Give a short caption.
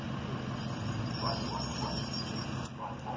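Pickup truck engine idling steadily with a low hum.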